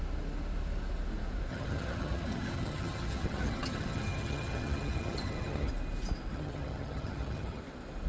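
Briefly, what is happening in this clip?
Hong Kong double-decker tram running along street tracks, heard from on board: a steady low rumble of wheels on rail.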